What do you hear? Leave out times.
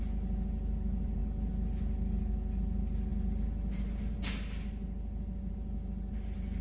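Forklift at work.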